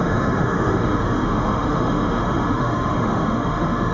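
Eurocopter EC130 Ecostar helicopter in flight, heard from inside the cabin: its turbine engine and rotor make a loud, steady rushing noise with several high whining tones held at a constant pitch.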